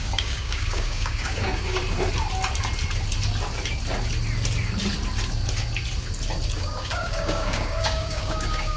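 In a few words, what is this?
rooster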